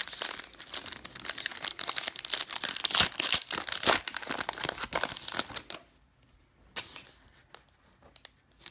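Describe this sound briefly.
Sports card pack wrappers being torn open and crinkled by hand, in three long spells of crackling with short pauses between.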